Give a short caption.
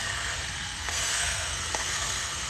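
Cordless drill spinning a valve against its seat to lap it in on the Mitsubishi Satoh S370 tractor's cylinder head.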